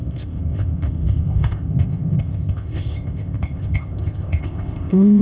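Metal fork, spoon and chopsticks clicking and scraping against small ceramic bowls and plates while eating. A short hummed "mm", rising then falling, about four and a half seconds in is the loudest sound.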